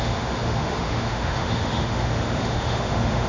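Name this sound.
goldfinch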